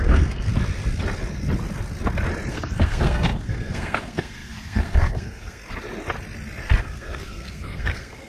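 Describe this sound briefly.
Mountain bike rolling over a rocky dirt trail: tyres crunching on dirt and stone, with many sharp knocks and rattles from the bike over the rocks and a low rumble underneath.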